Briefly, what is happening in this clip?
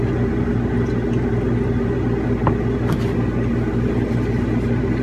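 Steady hum of a running air conditioner.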